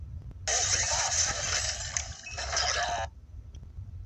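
Movie-trailer sound of a chaotic kitchen, with pans clattering and a pan in flames, heard through a speaker. It is a loud, noisy burst about two and a half seconds long that starts and stops abruptly.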